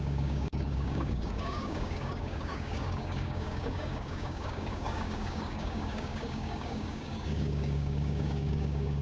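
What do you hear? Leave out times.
Dodge Charger engine running as the car drives along, with a steady low note.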